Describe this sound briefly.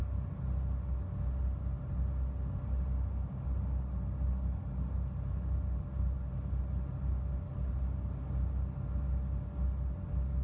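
Steady low drone of a high-speed passenger ferry's engines running at cruising speed, heard from inside the cabin, with a faint steady whine above the rumble.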